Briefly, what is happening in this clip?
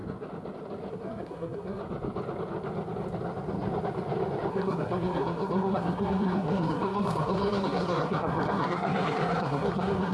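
Steam locomotive hauling a train of coaches past.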